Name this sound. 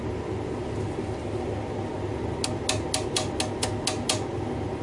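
hard drive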